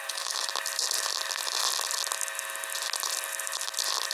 standing with VLF receiver in hand on the highest place of sand career..some usual atmospherics and one tweaker